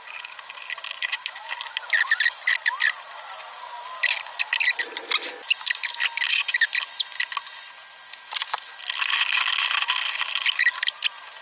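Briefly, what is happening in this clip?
Masking tape being peeled off freshly painted cast-iron vise parts and crumpled, in irregular crackling, rustling bursts, with a few sharp clicks of the metal vise parts being handled and fitted.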